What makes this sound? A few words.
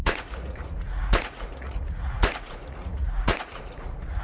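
revolver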